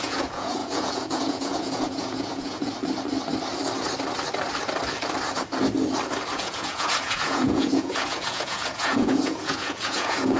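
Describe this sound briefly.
A plastic toilet brush scrubbing a porcelain toilet bowl through soapy cleaner foam: continuous rubbing and scratching of bristles against the bowl.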